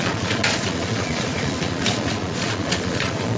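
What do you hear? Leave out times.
Inside a Tosa Electric Railway 700-series streetcar: a steady low rumble with scattered sharp clicks and rattles.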